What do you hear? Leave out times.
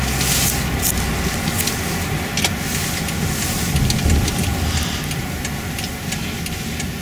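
Car cabin noise while driving: a steady low engine and road rumble, with a few light clicks and rattles inside the car.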